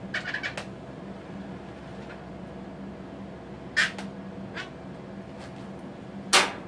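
Short squeaks of an inflated latex balloon as a marker is drawn across it and fingers rub it, a few scattered times, the loudest near the end.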